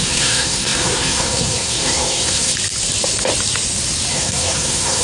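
Small wood fire burning under a green bamboo tube of roasting frog meat: a steady hiss with a few sharp crackles and pops a little past the middle.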